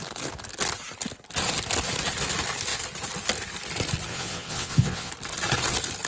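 Clear plastic bags around plastic model-kit runners crinkling and rustling as they are handled and opened, with scattered small clicks.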